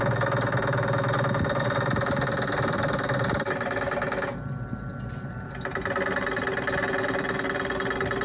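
Drill press running with its bit cutting into a stubborn brass plug in a hydraulic pump block, a steady whir with fine rapid chatter. The cutting sound drops away for about a second past the middle, then picks back up.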